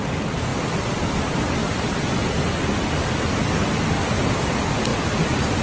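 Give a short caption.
Steady, unbroken rushing of a muddy flash-flood torrent surging down a city street, mixed with heavy rain.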